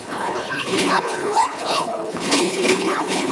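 Children playing: many overlapping young voices chattering and calling out, with several high-pitched excited shouts through the middle and latter part.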